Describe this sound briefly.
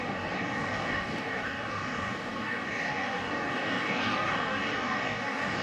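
Jet airliner engines running at taxi power: a steady rushing with a high whine made of several steady tones, from a Boeing 777-300 and a regional jet taxiing.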